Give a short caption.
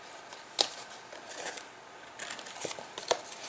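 Paper masking tape being peeled from its roll, laid and pressed along the edges of a cardstock pocket, and trimmed with small scissors: an irregular run of short rustles, peels and snips.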